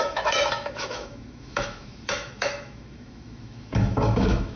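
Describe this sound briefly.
Metal spoon scraping and knocking instant noodles out of a pan onto a ceramic plate: a run of sharp clinks.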